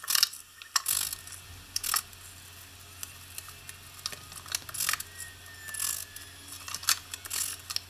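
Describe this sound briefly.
Sped-up work noise from hanging Kerdi-board panels on a shower wall.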